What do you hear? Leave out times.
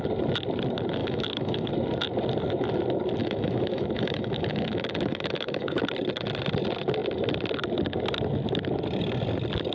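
Cyclocross bike ridden over rough ground: a steady rumble of the tyres, with frequent rattles and clicks from the bike throughout.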